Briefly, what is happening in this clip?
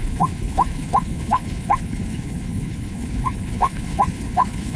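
White-breasted waterhen calls.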